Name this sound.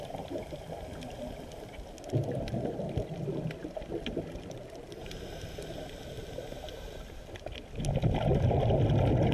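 underwater bubbles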